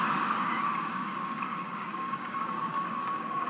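Stand-up comedy audience laughing and applauding, slowly dying down.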